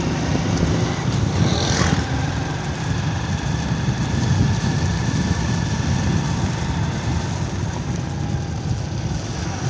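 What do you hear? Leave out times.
Small motorcycle engine running steadily while riding, with road and wind noise.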